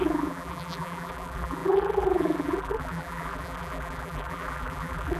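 Low, rolling animal calls, each about half a second long, heard three times: at the start, about two seconds in, and near the end.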